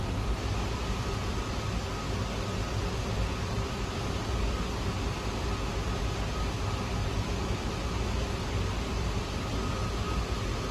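Steady rumble and hiss of a New York City subway train, with faint steady tones above it and no sudden sounds.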